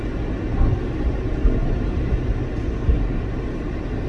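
Steady low rumble of a vehicle heard from inside its cab as it rolls slowly across a ferry's enclosed car deck, with a couple of brief low thuds, about a second in and just after three seconds.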